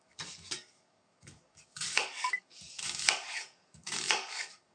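Kitchen knife cutting onion on a cutting board, a sharp cut roughly once a second.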